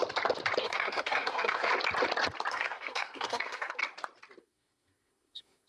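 Audience applauding: many hands clapping at once, which dies away about four seconds in.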